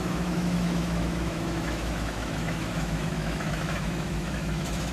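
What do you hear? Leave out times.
WWII US halftracks driving past one after another, their engines running steadily with a low rumble.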